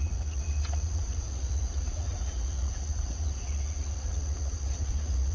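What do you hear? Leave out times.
Steady, high-pitched drone of insects in the forest, over a low rumble.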